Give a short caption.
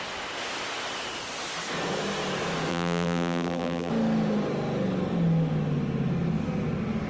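Twin-turbocharged V8 making a full-throttle pull on an engine dynamometer.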